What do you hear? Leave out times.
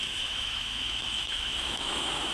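Gentle lake water lapping and splashing at a pebble shore, over a steady high-pitched hiss.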